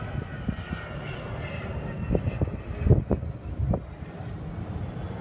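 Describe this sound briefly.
Avro Vulcan bomber's four Rolls-Royce Olympus turbojets flying past.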